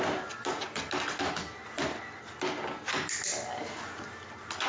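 A run of sharp clicks and knocks as a border collie's paws and claws step on and off a hollow plastic storage-bin lid, with the click of a dog-training clicker marking the step.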